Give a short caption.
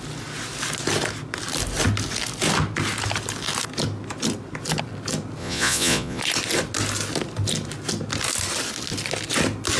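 Slime being squeezed and kneaded by hand, giving dense, irregular crackles and pops.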